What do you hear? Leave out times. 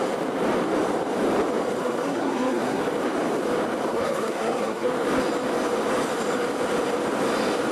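Moscow Metro 81-717.5/714.5 subway train running at speed, heard from inside the car: loud, steady rolling noise with a steady tone running under it.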